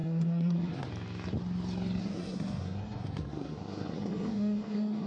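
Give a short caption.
Truck engine pulling away and accelerating, its pitch rising in steps with dips between them as it shifts up through the gears.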